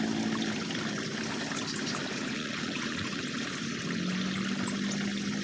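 Steady rush of flowing water, with a faint low steady hum that fades out about a second in and returns about four seconds in.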